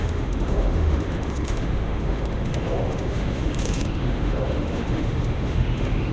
Ascolto il tuo cuore, città, I listen to your heart, city, Chapter CXXXII - "Two years after the first soundwalk in the time of COVID19": Soundwalk
"Two years after the first soundwalk in the time of COVID19": Soundwalk
Chapter CLXXXVIII of Ascolto il tuo cuore, città. I listen to your heart, city
Thursday, March 10th, 2022, exactly two years after Chapter I, first soundwalk, during the night of closure by the law of all the public places due to the epidemic of COVID19.
This path is part of a train round trip to Cuneo: I have recorded the walk from my home to Porta Nuova rail station and the start of the train; return is from inside Porta Nuova station back home.
Round trip are the two audio files are joined in a single file separated by a silence of 7 seconds.
first path: beginning at 6:58 a.m. end at 7:19 a.m., duration 20’33”
second path: beginning at 6:41 p.m. end al 6:54 p.m., duration 13’24”
Total duration of recording 34’04”
As binaural recording is suggested headphones listening.
Both paths are associated with synchronized GPS track recorded in the (kmz, kml, gpx) files downloadable here:
first path:
second path:
Piemonte, Italia, 10 March 2022